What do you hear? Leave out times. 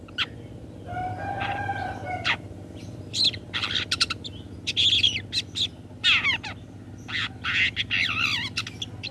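Long-tailed shrike (cendet) singing: rapid runs of short, sharp, scratchy notes, broken by a few lower, fuller notes.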